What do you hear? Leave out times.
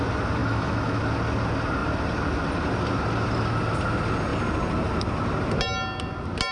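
Steady loud drone of heavy crane machinery running, with a low hum.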